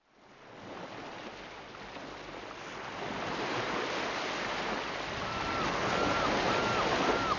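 Ocean waves breaking, fading in from silence and growing louder. About halfway through, a gull calls in a quick series of about six rising-and-falling calls.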